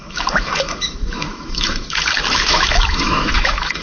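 Light splashing and dripping of water. A run of small sharp splashes and clicks starts about two seconds in.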